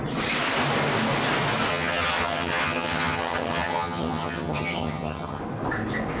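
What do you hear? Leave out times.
A knock.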